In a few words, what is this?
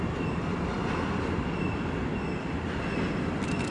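freight train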